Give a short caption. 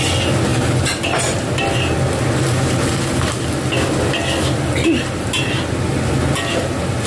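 Chopped shallots and garlic sizzling in oil in a black wok, with a metal spatula scraping and tapping the pan as they are stirred.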